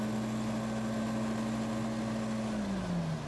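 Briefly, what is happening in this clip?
Propane-fuelled engine of a Hyster H30E forklift running.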